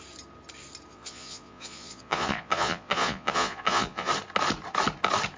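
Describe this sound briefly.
Daikon radish rubbed back and forth on a hand julienne grater.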